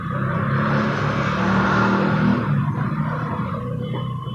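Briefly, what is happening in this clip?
A motor vehicle passing by.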